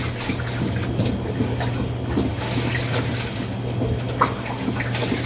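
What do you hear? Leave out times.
Top-loading washing machine drum coasting in its spin cycle after being switched off, with steady watery swishing and a low hum and a few light clicks. The machine still spins but no longer washes.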